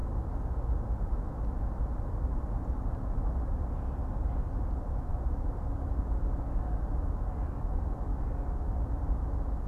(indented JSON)
{
  "title": "Tempelhof, Berlin - drone, ambience",
  "date": "2013-12-17 13:20:00",
  "description": "it's noisy today on the Tempelhof airfield. deep drones from the motorway A100 south-west, and from excavating work. a pond will be build for advanced water management, the work has started in autumn 2013.\n(PCM D50, Primo EM172 spaced)",
  "latitude": "52.48",
  "longitude": "13.40",
  "altitude": "34",
  "timezone": "Europe/Berlin"
}